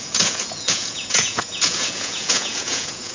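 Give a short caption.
Thick giant taro stems being handled and dragged over dry leaf litter and brush.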